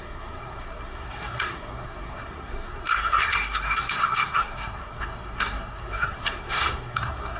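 Small clicks and ticks of wires, soldering iron tip and metal switch lugs being handled while wires are moved onto the wah pedal's footswitch lugs. One click comes about one and a half seconds in, a quick run of them follows about three seconds in, and scattered ones continue, with a brief hiss near the end.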